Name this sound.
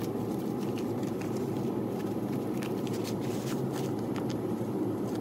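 pipe insulation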